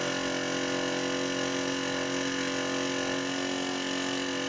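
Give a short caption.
Pneumatic air hammer (air chisel) running steadily without pause, driving a copper ground rod into the ground through a 3/4-inch socket fitted over the rod's end.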